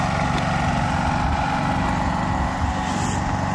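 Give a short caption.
Small portable generator's engine running steadily at an even pitch.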